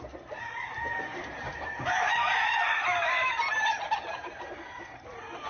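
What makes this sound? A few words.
rooster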